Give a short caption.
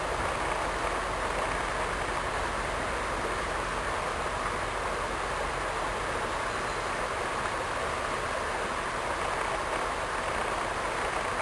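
Steady rush of flowing water in a small, shallow creek.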